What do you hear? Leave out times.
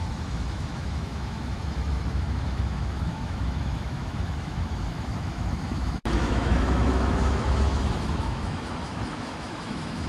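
Steady city traffic: vehicles running on the road and the elevated expressway.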